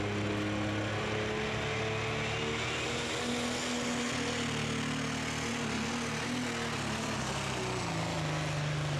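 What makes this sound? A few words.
diesel truck engine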